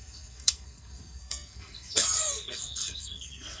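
Two light metallic clicks, then a short scratchy scraping as a snap ring is worked out of its groove on the air can of a Fox Float X2 rear shock.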